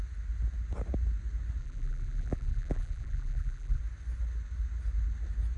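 Wind buffeting a phone's microphone as a steady, uneven low rumble, with a few faint clicks of the phone being handled.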